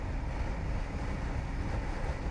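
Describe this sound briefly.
Kawasaki ZX-10R's inline-four engine running steadily while riding, its pitch drifting only slightly, under a loud rush of wind on the microphone.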